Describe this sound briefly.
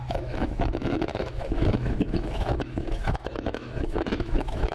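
Freezer frost being bitten and chewed close to the microphone: continuous loud crunching and crackling, full of small snaps.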